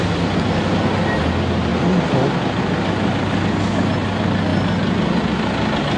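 Steady car engine hum with road noise, moving slowly in light traffic.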